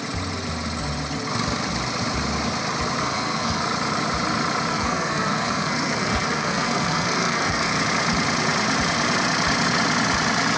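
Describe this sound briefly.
A Ford farm tractor's engine running.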